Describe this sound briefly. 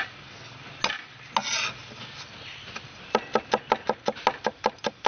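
Steel cleaver striking a wooden chopping board.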